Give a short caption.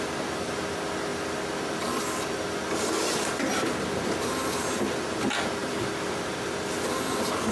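Sony Laserdisc player's disc and loading mechanism running with its cover off, trying to spin up and play a disc.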